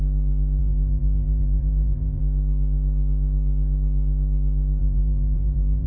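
Custom 12-inch subwoofer playing a sine-wave test tone at about 48 Hz during an SPL burp test, reaching about 138.6 dB inside the car's cabin. The tone is a steady, very loud low drone with a buzzy, distorted edge.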